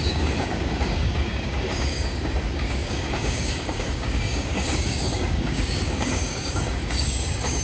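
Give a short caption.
Freight cars of a Florida East Coast Railway train rolling past at trackside: a loud, steady rumble of steel wheels on rail, with brief high wheel squeals here and there.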